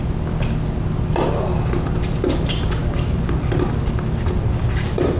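Tennis ball being struck and bouncing on a hard court: sharp single pops about a second apart, over a steady low hum.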